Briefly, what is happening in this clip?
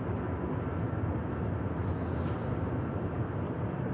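Steady, loud rumble filling a metro station, with faint, quick footsteps going down concrete stairs.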